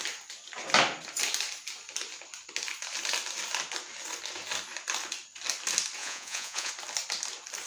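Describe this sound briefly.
A large potato-chip bag crinkling and crackling as it is handled and pulled open.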